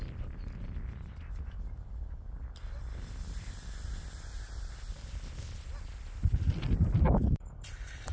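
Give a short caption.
Aerial fireworks going off.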